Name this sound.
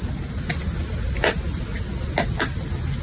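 phone housing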